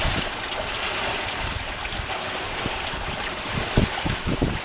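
Steady rush of water along the hull of a sailing yacht under way, with irregular low thumps, the sharpest about four seconds in.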